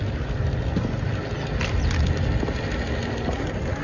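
Wind rumbling on the microphone, with a few light ticks and scrapes from a 1/10-scale RC crawler truck's tyres and drivetrain as it climbs a concrete slope.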